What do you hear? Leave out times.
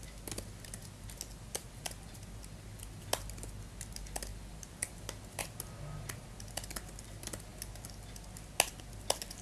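Computer keyboard typing: irregular, quick keystrokes with short pauses, over a faint low hum.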